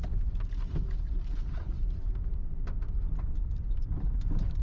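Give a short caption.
Car driving slowly along a wet, rutted dirt track, heard from inside the cabin: steady low engine and tyre rumble with frequent knocks and rattles.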